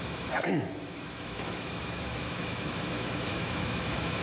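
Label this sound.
room noise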